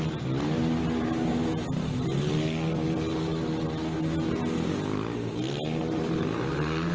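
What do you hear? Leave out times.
Motorcycle engine revved up and down in repeated blips.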